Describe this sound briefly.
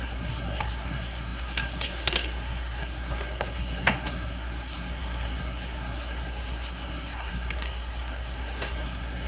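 Steady low hum of a running fan or appliance.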